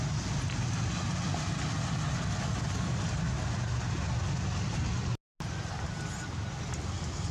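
Steady background noise, a low rumble under an even hiss, broken by a brief dropout to silence about five seconds in.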